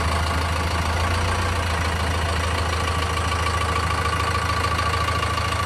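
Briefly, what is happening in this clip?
JCB 3DX backhoe loader's diesel engine running steadily with a low hum, its pitch unchanging.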